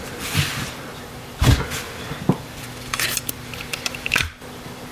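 Plastic clicks and clacks of a Nerf foam-dart blaster being handled, loaded and primed: a few separate snaps, a quick cluster of small clicks, then one sharp loud clack near the end.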